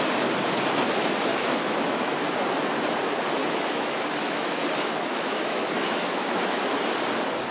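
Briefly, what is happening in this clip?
Ocean surf rushing and breaking at an inlet, with wind buffeting the microphone and a few brief thumps.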